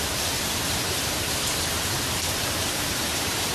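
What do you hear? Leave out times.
Heavy rain pouring steadily, a dense even hiss, with the odd louder drop hitting close by.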